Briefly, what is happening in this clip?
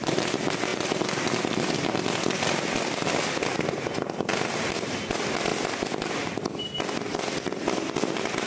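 Firecrackers bursting on a street, a dense, rapid run of bangs and crackles that goes on without a break.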